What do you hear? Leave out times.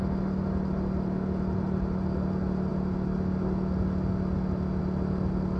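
Stock-exhaust V-twin of a 2023 Indian FTR Sport under acceleration.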